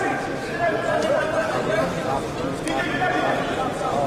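Indistinct raised voices of people in the hall, talking and calling out over one another, with a sharper shout at the start.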